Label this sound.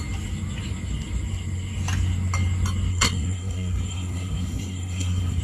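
spoon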